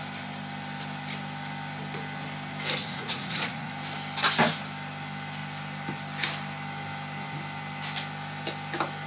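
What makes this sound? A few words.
pry tool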